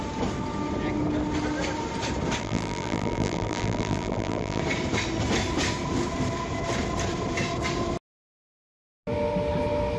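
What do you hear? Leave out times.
Suburban electric local train running at speed, heard from inside the carriage at an open window: a loud, steady rumble and clatter of wheels on the rails, with a whine that rises slowly in pitch.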